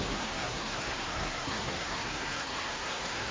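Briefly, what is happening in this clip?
Steady rain with thunder.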